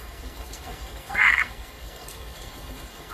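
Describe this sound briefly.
Tree frog calling.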